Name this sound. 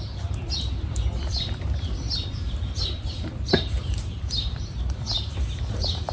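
rooster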